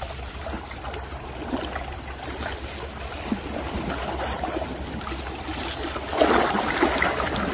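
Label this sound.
waves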